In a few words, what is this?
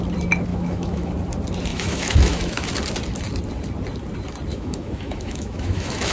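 plastic bag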